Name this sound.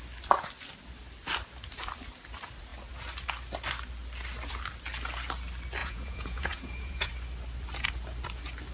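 footsteps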